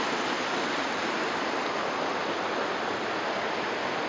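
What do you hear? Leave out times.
Waterfall water cascading down over rocks: a steady, even rush.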